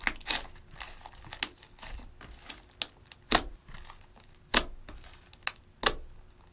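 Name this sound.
slime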